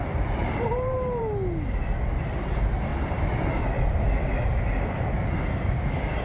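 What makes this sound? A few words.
freight train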